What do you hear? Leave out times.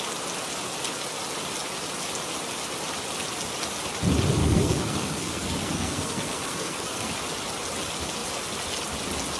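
Steady rain falling on leaves.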